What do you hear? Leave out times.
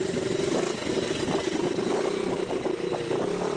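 Yamaha TTR-90 dirt bike's small single-cylinder four-stroke engine running steadily at a fairly constant speed.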